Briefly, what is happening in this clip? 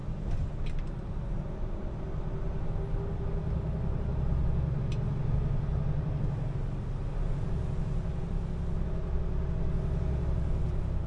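Heavy truck's diesel engine running steadily while driving.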